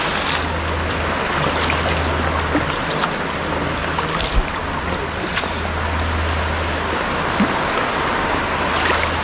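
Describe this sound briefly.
Calm sea water lapping and trickling around a moving sea kayak, with scattered small drips and ticks, over a low rumble that comes and goes.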